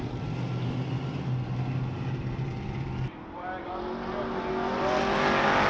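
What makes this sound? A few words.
race car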